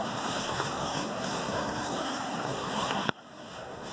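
Gloved hands mixing chunks of raw meat into a wet yogurt-and-spice marinade in a plastic bowl: a steady wet squishing and plastic-glove rustle. There is a sharp click about three seconds in.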